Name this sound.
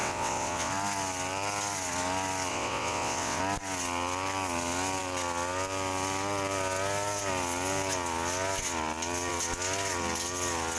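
brush cutter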